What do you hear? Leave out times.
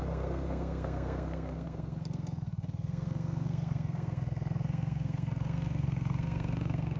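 Four-wheeler (ATV) engine running under load while skidding logs on chains along a dirt track.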